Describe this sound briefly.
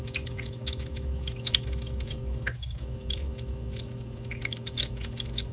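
Uah Pet ZERO wireless cat water fountain running with a steady low pump hum.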